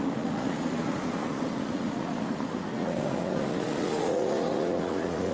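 Street traffic rumbling steadily, with a motor vehicle engine growing louder and passing, loudest about three and a half to four and a half seconds in.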